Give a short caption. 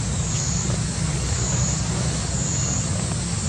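Outdoor ambience.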